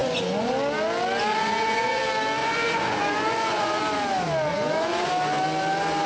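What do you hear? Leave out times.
Sport-bike engines revving up and down, with long stretches held at steady high revs, as riders do wheelies and a tyre-smoking burnout.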